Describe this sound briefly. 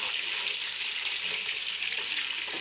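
Boiled pork spine sizzling as it fries in a glazed clay pot, searing after the boil, with a metal spoon scraping and knocking against the pot now and then as the pieces are stirred.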